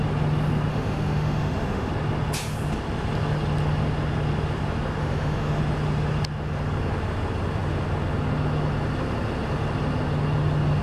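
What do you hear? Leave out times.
Oshkosh Striker airport crash-rescue truck's diesel engine running with a steady low drone, with short hisses of air from its air brakes a few times.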